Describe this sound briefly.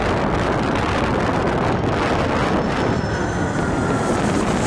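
Twin-engine jet airliner on final approach passing low overhead.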